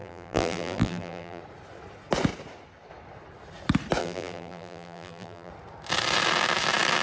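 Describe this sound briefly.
A 16-shot 500-gram repeater cake ('Tribal') firing.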